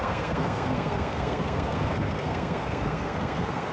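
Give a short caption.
Ride-on miniature railway train running along its track, heard from the passenger car: a steady rumble of wheels on the rails.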